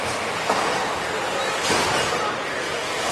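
Small combat robots driving across a steel arena floor: a steady rumbling clatter of electric drive and wheels, with a sharp knock about half a second in.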